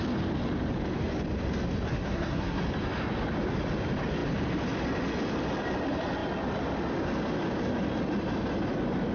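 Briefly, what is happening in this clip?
Freight train's boxcars and bulkhead flatcars rolling past close by, their steel wheels running on the rails in a loud, steady clatter.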